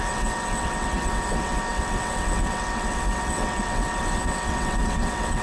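Steady electrical hum with a faint, uneven low rumble: the background noise of the recording itself, with no distinct sound standing out.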